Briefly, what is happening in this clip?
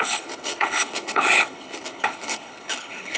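Food-preparation handling sounds.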